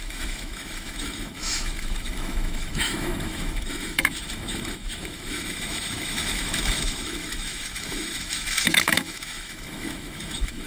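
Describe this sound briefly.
Mountain bike descending fast over rough grassy ground.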